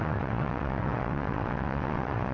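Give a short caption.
Strong wind buffeting the microphone in a steady, gusting rush, over the distant noise of an Airbus A320's jet engines on final approach.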